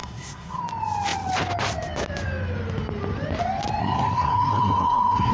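Vehicle siren wailing: about a second in, a single tone falls slowly in pitch for two seconds, then sweeps back up and holds high. Underneath is the low rumble of a vehicle driving on a dirt road, with scattered knocks and rattles.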